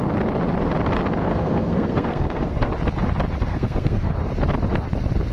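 Strong wind buffeting a phone's microphone, a steady rough rumble with short crackles from about halfway through.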